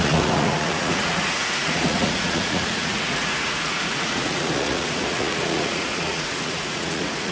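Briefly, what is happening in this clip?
Heavy rain falling steadily in a severe thunderstorm.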